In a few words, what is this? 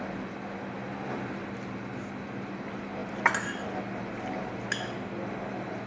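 cutlery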